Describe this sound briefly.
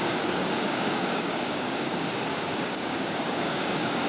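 Tiered travertine waterfall: a steady rush of water falling over many cascades.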